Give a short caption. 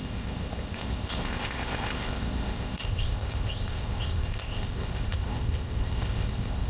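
Steady high-pitched insect drone outdoors, broken by sharp clicks or snaps: a couple of faint ones early.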